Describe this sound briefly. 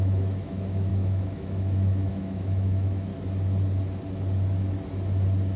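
Curtiss C-46's twin Pratt & Whitney R-2800 radial engines running at low power.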